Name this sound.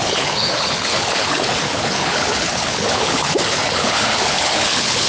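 floodwater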